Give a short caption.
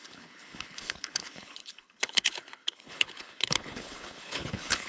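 Walking on hunting skis through snow.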